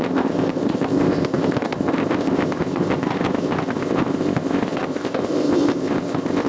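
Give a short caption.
Yamaha Serow 225's air-cooled single-cylinder four-stroke engine running at a steady cruising speed, heard from the saddle, with wind rushing over the microphone.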